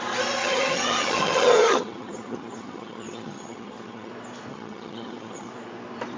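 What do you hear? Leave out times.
Handheld power drill run in five short bursts, its motor whining.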